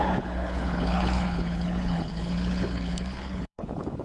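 Off-road 4x4 engine running with a steady drone. The sound cuts out abruptly about three and a half seconds in and comes back rougher and noisier, with wind on the microphone.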